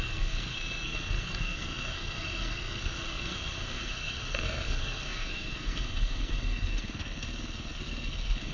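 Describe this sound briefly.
Dirt bike engine running along a dirt trail, heard from the rider's own bike.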